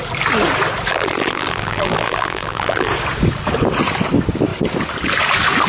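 Shallow muddy pond water sloshing and splashing as hands sweep and grope through it, in irregular swishes with a cluster of sharper splashes about three and a half to four and a half seconds in.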